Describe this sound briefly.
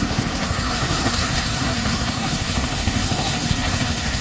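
Single-cylinder diesel engine of a 12 hp two-wheel power tiller running steadily under load while its rotary tiller churns the soil.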